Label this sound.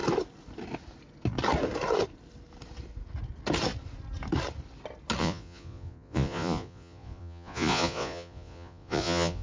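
shovel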